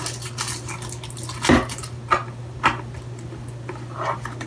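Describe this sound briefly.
Pokémon trading cards being handled and flicked through by hand.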